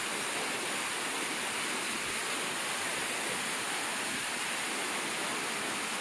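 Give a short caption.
A large waterfall in heavy flow, a wide curtain of water crashing into its plunge pool: a loud, steady rush with no breaks.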